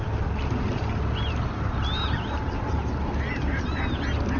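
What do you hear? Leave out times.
Many birds calling, short calls overlapping throughout, over a steady low rumble.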